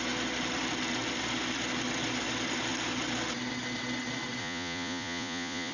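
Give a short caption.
Milling machine running with an end mill cutting the stepped face of a metal block: a steady machining noise with a whine over a low hum.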